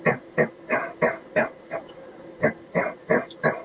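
Whiteboard marker squeaking in short strokes as it dots the points of a grid, about three strokes a second, with a brief pause in the middle.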